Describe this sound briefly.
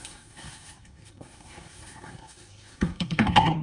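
Kitchen tap running water into a sink while things are rinsed under it.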